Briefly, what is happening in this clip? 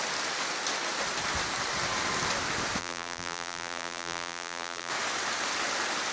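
Steady rain falling on the ground, an even hiss throughout.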